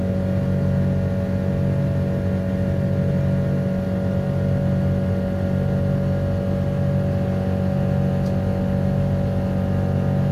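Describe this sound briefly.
Boeing 777-200's Rolls-Royce Trent engines heard inside the passenger cabin in flight.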